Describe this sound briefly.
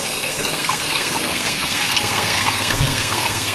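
Water running steadily down a small channel from the lake, the flow the fish swim up against.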